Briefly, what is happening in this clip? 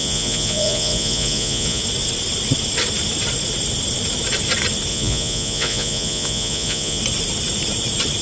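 Night insect chorus.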